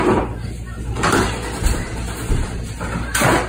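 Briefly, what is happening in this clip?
A few separate knocks and clatters of things being handled and put down in a kitchen, four in all, over a faint steady low hum.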